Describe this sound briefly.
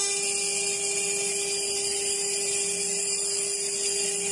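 Spindle motor of a vertical glass drilling and milling machine whining at a steady pitch, with a hiss of water coolant spray.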